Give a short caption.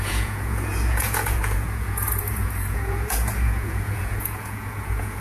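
Irregular light plastic clicks and taps from hands handling an RC car's radio receiver and pushing wire lead plugs into it, over a steady low hum.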